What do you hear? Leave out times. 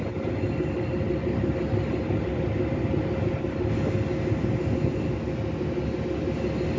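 Ship's main engine running just after start-up, heard at the exhaust funnel as a steady, dense rumble with a constant hum over it.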